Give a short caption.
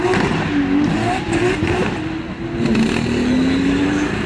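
A car engine revving.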